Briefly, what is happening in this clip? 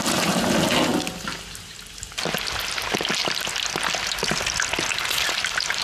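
Whole garlic bulbs deep-frying in a wok of hot oil.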